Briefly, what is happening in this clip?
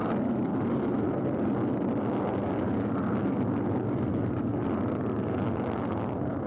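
Solid-fuel rocket motor of a Pukguksong submarine-launched ballistic missile burning in climb after breaking the sea surface.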